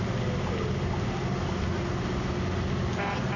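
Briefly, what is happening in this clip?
A vehicle's reversing alarm beeping at an even pace over a steady low engine hum.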